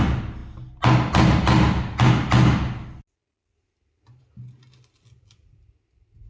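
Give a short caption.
Hammer tapping metal hardware into the bread cutter's base: a few lighter knocks first.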